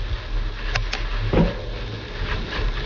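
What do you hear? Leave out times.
Wind rumbling and buffeting the microphone of a GoPro action camera while riding a bicycle, over the hiss of the tyres on a sandy paved path.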